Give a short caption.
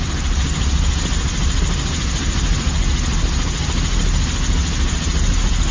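Robinson piston helicopter running steadily: an unbroken engine and rotor drone with a deep rumble and a high hiss.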